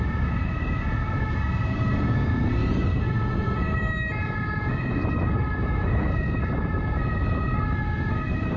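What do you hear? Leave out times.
French SAMU ambulance's two-tone siren, alternating steadily between a high and a low note. Beneath it is the low running of a Honda VFR800's V4 engine and the rumble of surrounding traffic, echoing inside a road tunnel.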